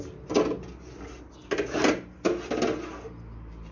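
A few separate knocks and rattles as a piece of a Toyota Camry door's window assembly is unfastened and worked forward out of the door frame.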